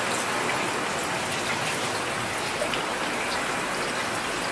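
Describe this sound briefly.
Steady rain falling, an even hiss of many drops.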